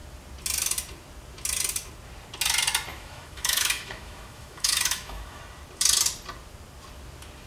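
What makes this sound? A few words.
ratchet wrench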